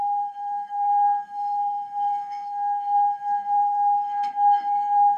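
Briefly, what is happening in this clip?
A handheld singing bowl is rubbed around its rim, giving one steady ringing tone that swells and wavers.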